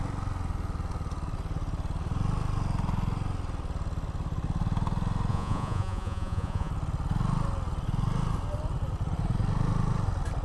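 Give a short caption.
KTM Duke 200's single-cylinder engine running at low riding speed, the revs rising and falling several times as the throttle is worked.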